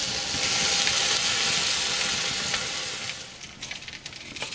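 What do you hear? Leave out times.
Cidre poured into a hot pot where veal is browning in butter, sizzling loudly.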